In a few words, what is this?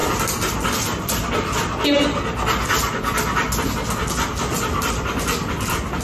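dog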